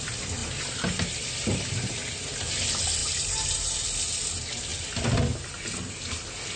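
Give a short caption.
Hand squelching and mixing minced chicken with raw eggs in a stainless steel bowl, with scattered small clicks.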